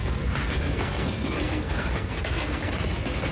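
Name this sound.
freight train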